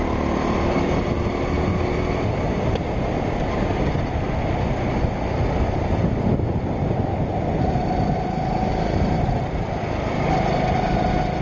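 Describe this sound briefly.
Go-kart's 9 hp single-cylinder four-stroke engine running hard, heard from on board the kart, its pitch rising and falling as the throttle is worked through the corners, over steady road and wind rush.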